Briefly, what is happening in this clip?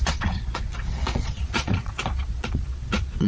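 Someone eating from a cup with a fork.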